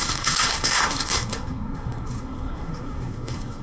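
The wrapper of an Upper Deck Series 1 hockey card pack crinkling and tearing as it is pulled open, in a burst of rustles over the first second and a half. A few soft clicks follow near the end.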